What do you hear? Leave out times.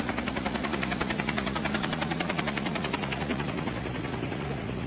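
Helicopter flying over, its rotor giving a fast, steady chop over a low hum.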